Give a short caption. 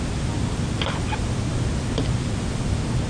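Emerson AM/FM stereo being tuned up the FM band.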